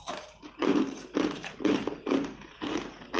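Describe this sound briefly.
Mouthful of frozen blue ice ball being crunched between the teeth.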